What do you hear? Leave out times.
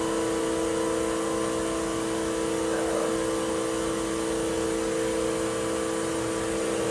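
Air-powered Shelby tube extruder running as it pushes a soil core out of the tube.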